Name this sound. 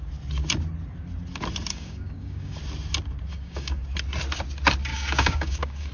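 plastic parts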